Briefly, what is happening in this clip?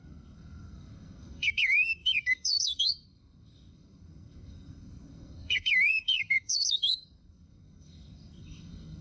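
Orange-headed thrush singing.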